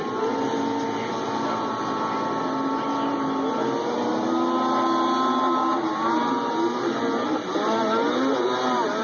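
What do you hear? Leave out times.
Snowmobile engine running at steady high revs as the sled skims across open water.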